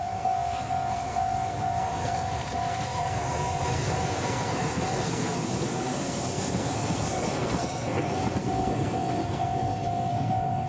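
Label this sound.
crossing alarm, train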